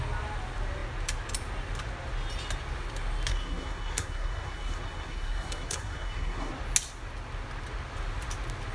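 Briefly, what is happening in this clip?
Small clicks and taps of a pry tool and plastic and metal parts being handled inside an HP Pavilion 15 laptop during disassembly, over a steady low hum.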